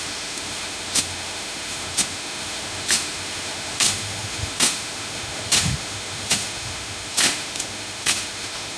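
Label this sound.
hand tool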